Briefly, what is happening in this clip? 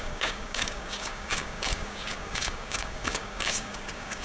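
A deck of tarot cards being shuffled by hand.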